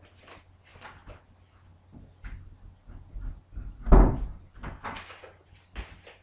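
Scattered light knocks and clicks, with one heavy thump about four seconds in.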